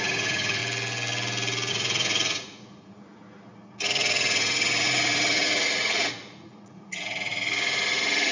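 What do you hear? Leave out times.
A half-inch spindle gouge cutting a spinning cedar of Lebanon cube on a wood lathe, over the steady hum of the lathe.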